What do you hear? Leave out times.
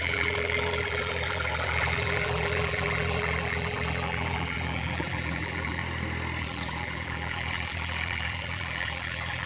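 Farm tractor's diesel engine running steadily, a low even engine note with a thin higher whine over it.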